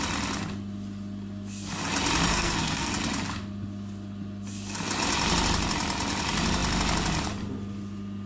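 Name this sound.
sewing machine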